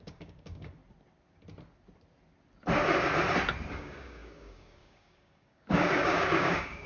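Classic Mini's turbocharged A-Series four-cylinder engine being cranked twice, each attempt loud for about a second and then fading away. The cold engine does not keep running.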